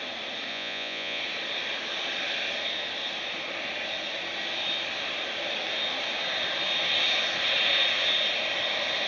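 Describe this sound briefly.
Boeing 787's General Electric GEnx turbofans running at taxi power as the airliner turns onto the runway.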